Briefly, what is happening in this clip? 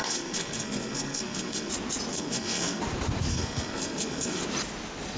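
Dry paintbrush scratching in quick short strokes over a model adobe wall and the paint palette.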